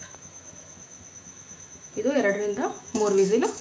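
A steady, high-pitched pulsing trill runs throughout, with a person starting to speak about two seconds in.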